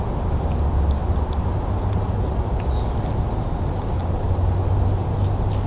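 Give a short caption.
Outdoor ambience: a steady low rumble with a few short, high bird chirps.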